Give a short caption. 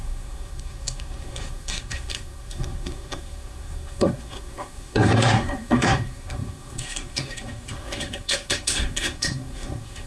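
Metal-on-metal clicking from hand work on steel grinder wheels and their ball bearings.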